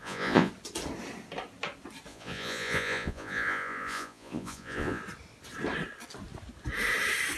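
A St. Bernard breathing hard and audibly, about one breath a second, as it strains to climb onto a bed.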